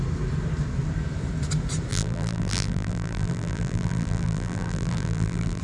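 A steady low rumble of background noise, with a few short scrapes and clicks about two seconds in from a metal spatula moving rice in a foam takeaway box.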